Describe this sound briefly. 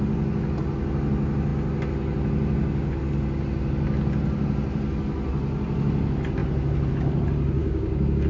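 Fishing boat's engine running steadily under way, a constant drone with a low hum.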